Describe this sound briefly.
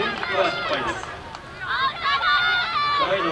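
Several high-pitched young women's voices shouting and calling out over one another.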